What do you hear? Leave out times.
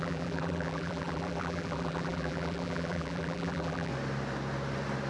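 De Havilland Chipmunk's four-cylinder Gipsy Major engine and propeller running steadily at cruise, heard from inside the cockpit with a constant rush of airflow.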